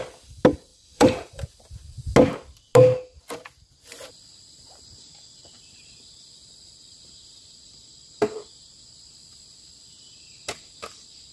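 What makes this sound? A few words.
chopping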